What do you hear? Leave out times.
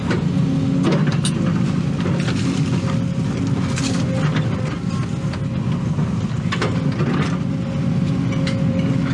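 Excavator running as it digs: a steady diesel drone with a pitched hum that comes and goes, and occasional sharp knocks.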